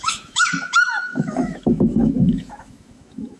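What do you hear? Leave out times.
A litter of three-week-old Cane Corso puppies yipping and whimpering.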